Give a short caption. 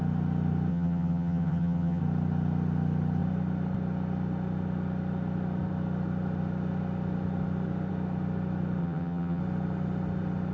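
An engine idling steadily, heard from inside a vehicle.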